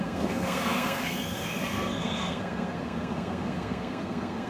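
Commuter electric train standing at a metro platform with a steady low hum. About half a second in, a hiss with high, wavering tones lasts about two seconds as the train and platform screen doors close.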